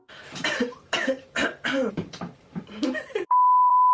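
Short bursts of a person's voice making sounds without words, then, about three and a half seconds in, a loud steady single-pitch beep: the test tone that goes with TV colour bars.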